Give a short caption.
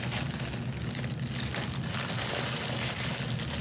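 Plastic bags crinkling and rustling as they are handled.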